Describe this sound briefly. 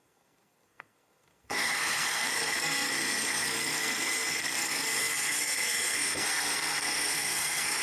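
Handheld circular saw running and ripping a shallow groove lengthwise along a wooden 1x4 board, its blade set so it doesn't cut very deep.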